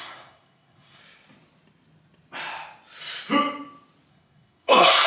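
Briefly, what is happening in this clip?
A man breathing out hard with each rep of barbell bent-over rows.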